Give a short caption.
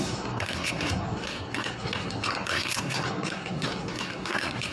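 Casino chips clicking together and playing cards being handled on a blackjack table.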